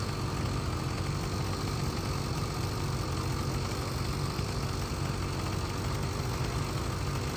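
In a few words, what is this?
engine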